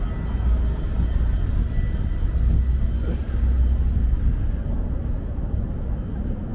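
Steady low rumble of motor vehicle traffic on a city street.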